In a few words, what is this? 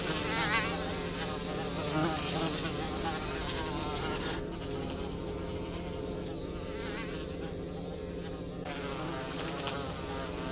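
fly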